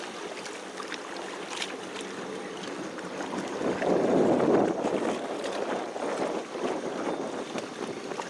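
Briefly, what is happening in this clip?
Motorized watercraft engine running over wind noise on the microphone.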